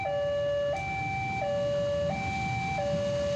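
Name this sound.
level crossing alarm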